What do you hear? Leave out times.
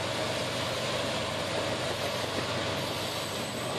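Norfolk Southern diesel locomotives running past at close range.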